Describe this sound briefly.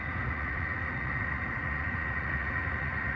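Model diesel locomotive running along the layout's track: a steady high motor whine over a continuous low rumble of wheels on rail.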